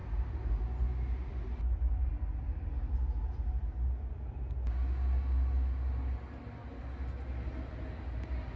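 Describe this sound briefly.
Loud, low outdoor rumble of city street noise, like passing traffic.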